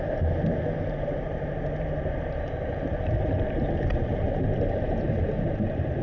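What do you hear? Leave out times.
Steady underwater noise picked up by a dive camera in its housing.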